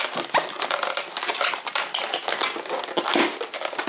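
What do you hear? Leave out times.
Inflated 260 latex modelling balloons rubbing and squeaking against each other and the hands as bubbles are twisted together: a dense run of small crackles.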